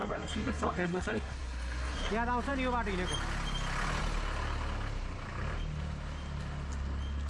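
A bus passing close by on a dirt road: a low engine drone throughout, swelling to a loud rushing noise of engine and tyres from about three to six and a half seconds in.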